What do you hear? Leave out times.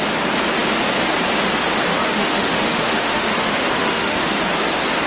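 Steady rain, a dense even hiss with no single drops standing out.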